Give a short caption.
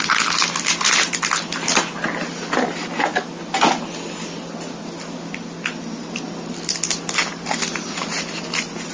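Crinkling of thin plastic packaging and foil wrapper being handled and peeled off a chocolate surprise egg.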